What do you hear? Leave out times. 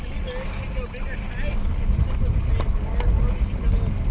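Wind buffeting the microphone, a steady low rumble, with a faint voice wavering in the background.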